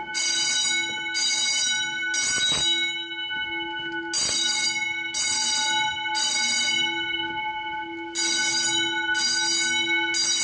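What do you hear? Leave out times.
Edwards 439-10AWC fire alarm bells ringing loudly after a manual pull station is pulled.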